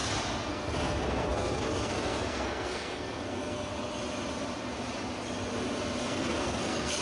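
Guimadira GHE-630 sheet-metal guillotine shear running, a steady mechanical noise that swells louder a few times: at the start, about a half to one and a half seconds in, and near the end.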